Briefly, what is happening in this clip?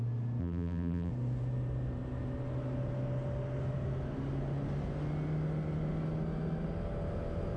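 Boat's Suzuki outboard motor accelerating.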